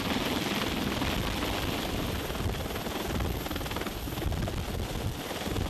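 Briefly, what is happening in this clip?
Bell UH-1Y Venom helicopter hovering close overhead: a steady, loud rush of rotor and turbine noise.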